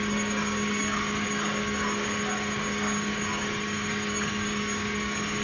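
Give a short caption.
Stepper motor of a 3018 desktop CNC router jogging the X axis 100 mm at 500 mm/min: a steady hum at constant pitch.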